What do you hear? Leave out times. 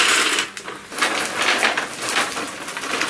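Crushed gravel being scooped by a toy excavator's plastic bucket and poured into a plastic toy dump truck bed: small stones crunching and rattling in bursts, with short pauses between.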